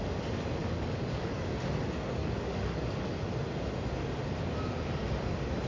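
Steady rumble of freight autorack cars rolling past, steel wheels running on the rails. A faint, brief high tone sounds about four and a half seconds in.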